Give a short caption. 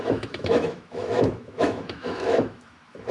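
Accelerator pedal and throttle cable of a 1971 Chevy Nova creaking and rubbing as the pedal is pushed toward the floor.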